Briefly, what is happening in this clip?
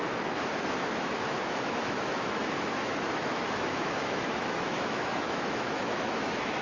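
Steady rush of the Bull Sluice whitewater rapid on the Chattooga River, water pouring over and around big boulders.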